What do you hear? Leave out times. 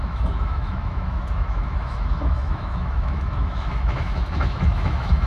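Local passenger train running at speed, heard from inside the carriage: a steady low rumble.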